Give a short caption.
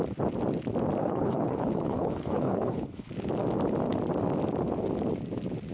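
Dry grass burning in a low flame front, a dense crackling over a steady rushing sound.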